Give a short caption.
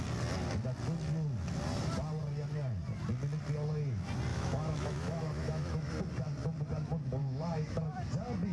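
Trail motorcycles (dirt bikes) racing around a dirt grasstrack circuit, their engines revving up and down again and again as the riders accelerate and shift.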